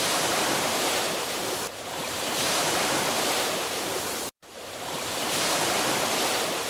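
Ocean surf: a steady rush of waves that swells and eases every two seconds or so, with a brief cut to silence about two-thirds of the way through.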